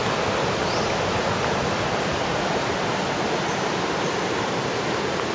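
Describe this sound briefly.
Steady rush of water from a waterfall and stream, an even hiss with no separate splashes.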